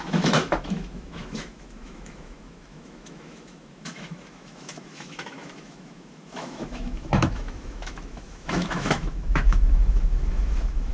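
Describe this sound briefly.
A person moving through a debris-strewn room: scattered knocks, scuffs and rustles.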